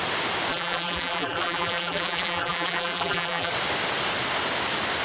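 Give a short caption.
Waterfall rushing steadily, a loud, unchanging hiss of falling water.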